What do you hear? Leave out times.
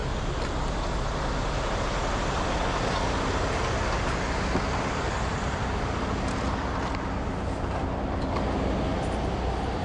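Steady low drone of idling truck engines, even throughout.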